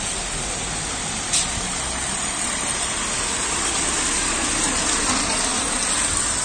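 Road traffic on a wet street: a steady wash of car engine and tyre noise on wet asphalt, swelling slightly about four to five seconds in.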